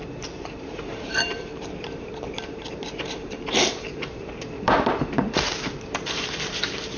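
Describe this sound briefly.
Wooden chopsticks clicking and scraping against a ceramic rice bowl as food is scooped up, in scattered clinks with a faint ringing.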